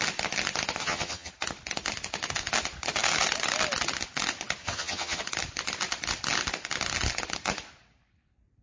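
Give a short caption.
Ground firework fountain spraying sparks with a dense, rapid crackle that runs on without a break.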